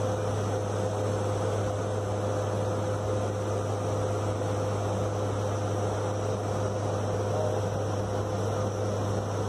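Steady low drone of a turboprop aircraft's engines and propellers heard from inside the cabin, with a thin higher tone and a hiss over it.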